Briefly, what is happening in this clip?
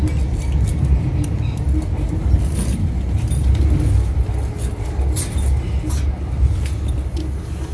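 Running noise inside a CrossCountry High Speed Train (InterCity 125) coach on the move: a steady low rumble of wheels on rail.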